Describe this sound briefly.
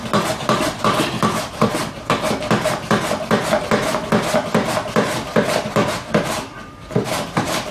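Carrot being grated on a plastic box vegetable slicer.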